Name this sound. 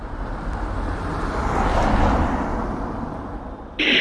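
car, rain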